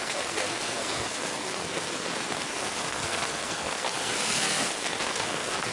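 Steady hiss of noise, swelling briefly about four and a half seconds in, with a couple of faint ticks.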